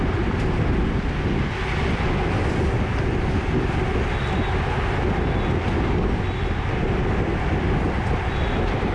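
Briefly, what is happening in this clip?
Steady wind rush buffeting the microphone of a camera mounted on a road bike, mixed with tyre and road noise, as it rides in a racing pack at about 20 mph.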